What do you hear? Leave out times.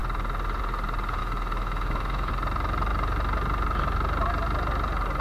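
Fishing boat's engine idling steadily: a constant low drone with a high whine above it.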